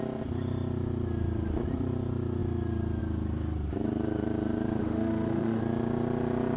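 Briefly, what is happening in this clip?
2019 Kawasaki Ninja 250's parallel-twin engine on the move through a very loud custom tin-can exhaust.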